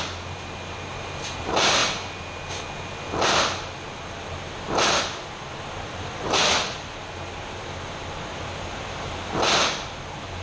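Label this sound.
rifle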